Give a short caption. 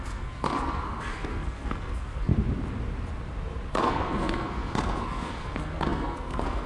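Tennis ball struck by rackets and bouncing on the court during a rally.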